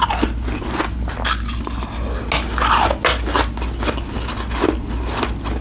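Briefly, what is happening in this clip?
Close-miked chewing of mouthfuls of refrozen blended ice: dense, brittle crunching and crackling.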